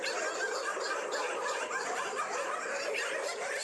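A chorus of many kennelled shelter dogs barking and yelping at once in a dense, unbroken din, set off by feed being brought round to the pens.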